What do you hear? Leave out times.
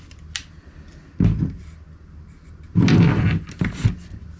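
Hands handling the plastic cabinet and chassis of a vintage National Panasonic transistor radio: small clicks, scrapes and rubbing.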